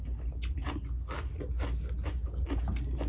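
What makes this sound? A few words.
chewing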